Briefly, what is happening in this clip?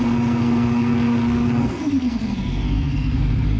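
Drag-race Camaro's engine idling.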